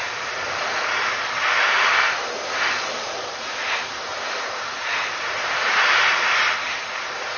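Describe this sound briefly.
Airbrush spraying thinned primer: a steady hiss of air and paint that swells louder several times as the spray is pulsed over the model.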